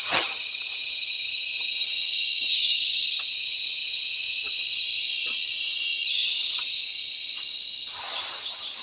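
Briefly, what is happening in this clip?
A steady, high insect chorus buzzing, getting louder and softer in sudden steps, with scattered light taps and knocks mixed in.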